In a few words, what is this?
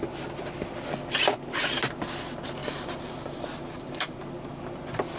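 sun visor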